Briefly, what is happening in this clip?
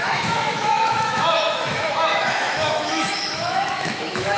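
A youth basketball game in a large, echoing gym: a basketball bouncing on the hardwood court under a constant babble of voices from spectators and players.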